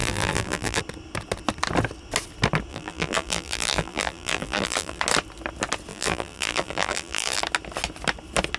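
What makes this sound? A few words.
plastic bag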